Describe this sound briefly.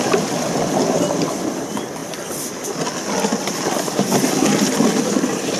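Reed stems brushing and scraping along the hull of a mokoro canoe as it is pushed through a dense reed channel: a continuous crackling rustle.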